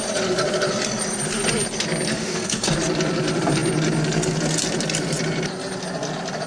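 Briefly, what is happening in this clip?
Axial SCX10 III RC rock crawler's 2300kv brushless motor and geared drivetrain whining as it creeps over rock. The pitch rises and falls with the throttle, with a few sharp knocks as the tyres and chassis meet stone.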